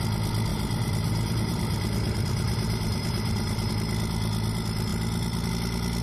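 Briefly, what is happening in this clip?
Diesel truck engine idling steadily, its pitch shifting slightly a couple of times.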